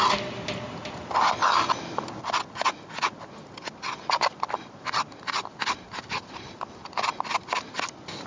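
A knife cutting a raw potato on a wooden plate: an irregular run of sharp clicks as the blade goes through the potato and taps the wood, a few louder knocks near the start.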